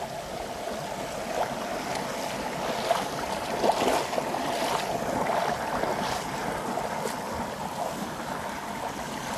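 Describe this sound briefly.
Shallow mountain stream rushing and gurgling over rock and moss-covered stones, with small splashes throughout.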